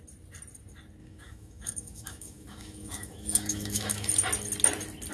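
Old English Sheepdog panting in quick, even breaths after running, much louder once it reaches the microphone about three and a half seconds in, with a brief whimper near the end.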